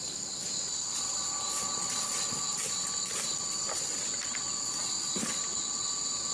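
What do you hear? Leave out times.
A steady, high-pitched chorus of insects calling, with scattered light clicks and knocks from footsteps in the undergrowth.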